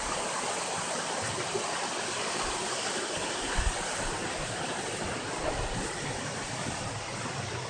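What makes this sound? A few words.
waterfall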